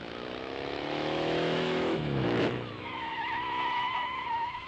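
Motorcycle engine growing louder as it approaches, then dropping sharply in pitch as it passes about two and a half seconds in. A long screech of tyres skidding follows and ends near the end.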